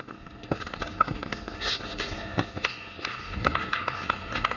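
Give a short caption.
Footsteps on stone paving.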